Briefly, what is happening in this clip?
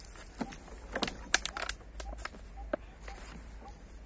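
Footsteps crunching and rustling through dry leaf litter and grass, a string of irregular light crackles and clicks.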